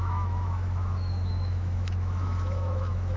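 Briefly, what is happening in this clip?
Waterfowl calling in the distance on and off through the first two-thirds, over a steady low hum.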